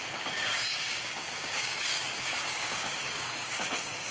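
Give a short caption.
Loaded container freight wagons rolling past close by, wheels clacking over the rail joints with a steady rattle and hiss.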